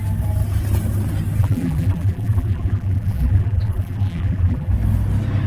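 Dry, powdery cement chunks being crumbled and rubbed apart by bare hands, a faint gritty rustle of falling dust over a steady low rumble.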